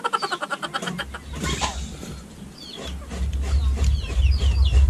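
Chickens clucking in a fast run of calls at the start, small birds chirping throughout, and a low rumble that builds from about three seconds in.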